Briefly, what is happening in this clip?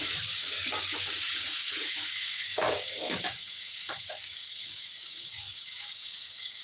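Onion-tomato masala sizzling in hot oil in an aluminium kadai, stirred with a wooden spatula that scrapes and knocks against the pan several times.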